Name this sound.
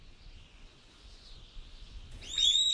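animal call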